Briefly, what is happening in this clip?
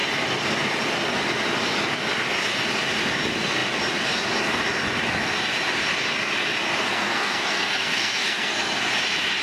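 Boeing 737-300's CFM56-3 turbofan engines running steadily at ground idle, a constant high whine over a loud rushing noise with no spool-up or change in pitch.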